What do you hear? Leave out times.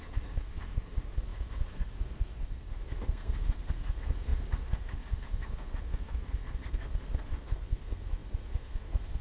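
Paintbrush tapping on a stretched canvas.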